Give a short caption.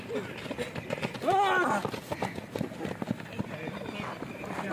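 Men shouting and calling out over running footsteps on dirt.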